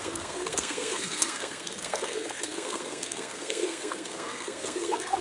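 A flock of Muscovy ducks and chickens feeding, giving soft, low calls over and over, with light clicks scattered through.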